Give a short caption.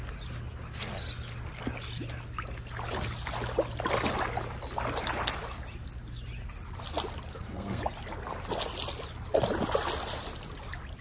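A hooked fish splashing and thrashing at the water's surface near the shore, in three bursts of splashing. A faint, high insect chirp repeats evenly throughout.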